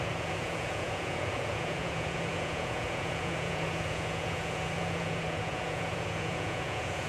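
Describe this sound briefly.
Steady hiss with a faint whine from ground machinery on an airport apron around a parked Airbus A340.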